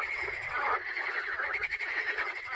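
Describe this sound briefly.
A chorus of many frogs croaking together in a pond: overlapping, rapidly pulsed calls run on without a pause.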